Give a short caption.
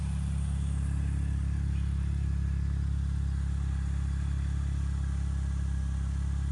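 Supercharged four-cylinder engine of an R53 Mini Cooper S idling steadily, with a low, even hum.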